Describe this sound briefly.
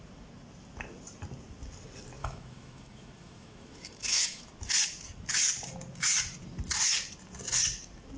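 Kitchen knife slicing raw potato held in the hand into thin sticks.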